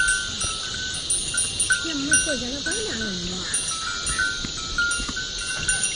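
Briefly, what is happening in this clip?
Bells on a pair of ploughing bullocks clinking in an uneven rhythm as the animals walk, over a steady high hiss.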